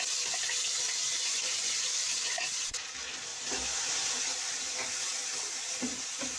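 Wet chopped onion-tomato masala sizzling in hot oil in a kadhai as it is stirred with a spatula, the first stage of frying the paste. The sizzle is loud at first and drops to a lower, steady level after a sharp click about two and a half seconds in.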